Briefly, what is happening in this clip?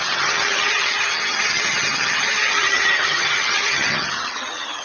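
Electric round-pad sander running steadily against a painted wooden door, sanding it back for repainting.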